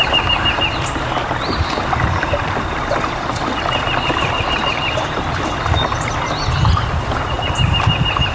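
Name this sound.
water and bird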